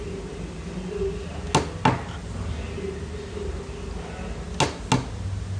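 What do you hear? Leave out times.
Tactile push-button switches on a 4x4 matrix keypad clicking as three keys are pressed in turn, each giving a quick double click as the button is pressed and released.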